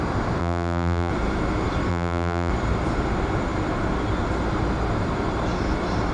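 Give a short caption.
Steady running noise of an elevated metro train, heard from inside the passenger car: an even, unbroken rumble and hiss of the moving train.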